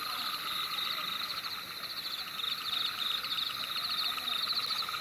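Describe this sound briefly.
Night chorus of calling frogs: short trilled calls repeat over and over, with a steady high insect hiss above them.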